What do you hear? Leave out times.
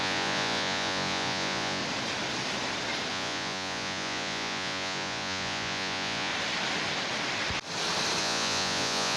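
Heavy rain pouring down, a dense steady hiss of downpour.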